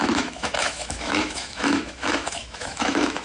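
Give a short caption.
A person biting and chewing hard clear ice close to a clip-on microphone.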